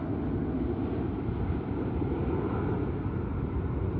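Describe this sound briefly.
Formation of nine BAE Hawk T1 jet trainers passing overhead.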